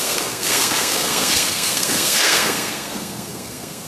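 Rustling and shuffling handling noise with a few soft swishes, the loudest about two and a half seconds in, as the camera is moved around.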